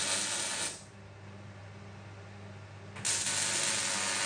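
Arc welding steel box tube: two runs of crackling, hissing arc, the first about a second long, the second starting about three seconds in. A low steady hum sits underneath.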